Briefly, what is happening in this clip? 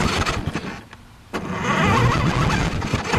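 Radio-controlled car's motor and drivetrain whining, rising in pitch each time it accelerates, over rough rolling noise from its tyres on the ground. It runs in several spells broken by short pauses.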